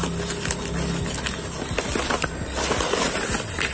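Paper wrapping rustling and crinkling in irregular little crackles as hands pull a tie string loose and peel the paper open, over a steady low hum.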